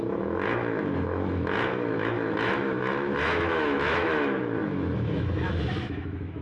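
Honda RS150's single-cylinder four-stroke engine running through a VMAX open-pipe exhaust, revved again and again so the pitch climbs and falls with each throttle blip, about once a second.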